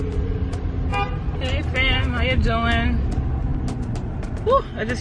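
Steady low rumble of a car's engine and road noise heard inside the cabin, with scattered light clicks. About a second in, another person's voice speaks for around two seconds.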